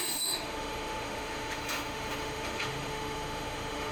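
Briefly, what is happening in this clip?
Forklift engine running steadily.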